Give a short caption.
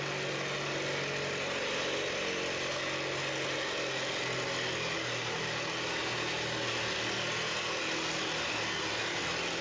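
Minneapolis-Moline classic tractor's engine working under full load as it pulls a weight-transfer sled down a tractor-pull track, running hard at a steady pitch.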